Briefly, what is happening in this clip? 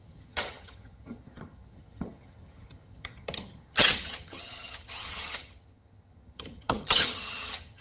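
Cordless power driver running in short bursts, over a dozen of them at irregular gaps, spinning out the transmission cover bolts on a scooter, with quieter clicks of hand tools in between.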